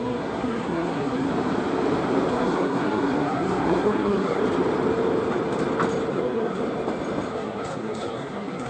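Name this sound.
passenger train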